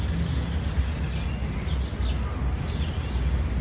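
Outdoor background ambience: a steady low rumble with a few faint, short bird chirps scattered through it.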